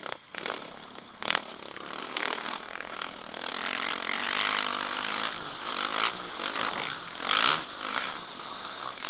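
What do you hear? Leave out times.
Yamaha motocross bike's engine racing on a dirt track, heard from the rider's helmet. The engine revs rise and fall through the gears, with repeated loud full-throttle surges.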